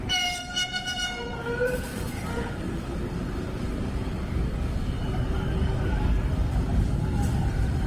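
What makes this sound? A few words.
train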